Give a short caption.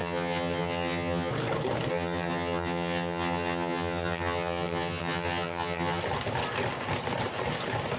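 Hand whisk beating pudding filling mix into milk in a bowl: a rapid, steady clatter of the whisk against the bowl.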